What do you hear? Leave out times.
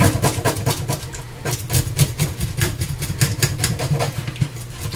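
Croaker being descaled in a stainless steel sink: fast, repeated rasping scraping strokes as the scales are scraped off, continuing for most of the time after some knocks and rattles of handling the fish in the sink. A steady low hum sits underneath.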